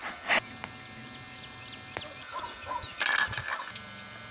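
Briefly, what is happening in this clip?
Outdoor birdsong: many short chirps and calls.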